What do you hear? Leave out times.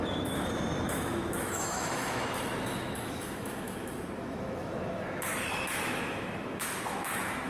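Table tennis ball clicking off bats and the table in a quick series of hits during a rally.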